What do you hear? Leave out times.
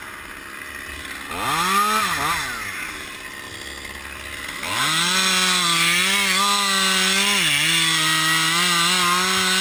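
Small top-handle chainsaw revving up to full speed and dropping back to idle about half a dozen times as it cuts through pine limbs.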